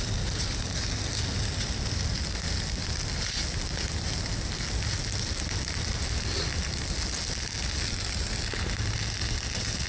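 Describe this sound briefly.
Bacon sizzling in a Toaks titanium frying pan over a wood-burning gasifier stove: a steady high hiss with scattered small pops.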